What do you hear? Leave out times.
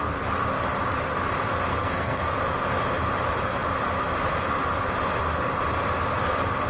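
CFMoto 150NK motorcycle engine running at steady revs under wind rush while riding, a constant droning whine.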